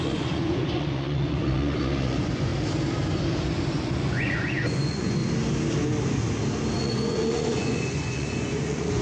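A steady low rumble with no break, with a brief faint high chirp about four and a half seconds in.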